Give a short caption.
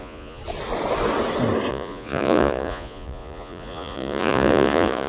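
Small waves washing up on a sandy beach close by.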